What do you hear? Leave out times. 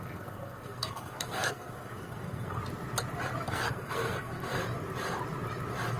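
Metal offset spatula scraping across cream frosting on the sides and top of a cake, in a series of short, faint strokes at uneven intervals.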